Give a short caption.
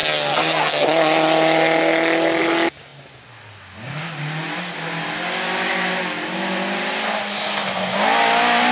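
Rally car engines revving hard through the gears, several cars in turn, including a Ford Escort Mk2. Engine pitch climbs and falls with each gear change.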